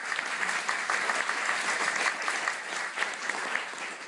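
Audience applauding, a dense clatter of many hands clapping that thins out and fades near the end.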